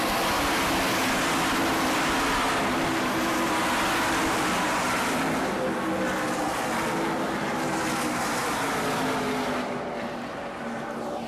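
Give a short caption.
NASCAR Camping World Truck Series race trucks' V8 engines running at speed down the frontstretch, a loud engine drone with several pitches gliding up and down as trucks pass.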